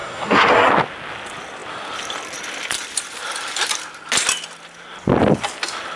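Bicycle being ridden over pavement: a steady rolling noise with a few sharp clicks and rattles, and two louder rough noises, one about half a second in and another near five seconds in.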